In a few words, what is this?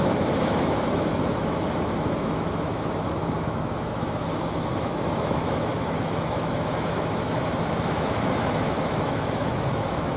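ocean waves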